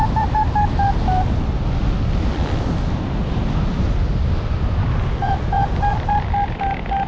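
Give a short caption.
Wind rushing over the microphone in flight, with a paragliding variometer beeping in several runs of quick beeps whose pitch rises and falls: the tone it gives while the glider climbs in lift.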